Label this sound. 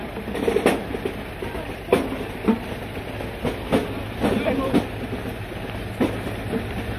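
chatter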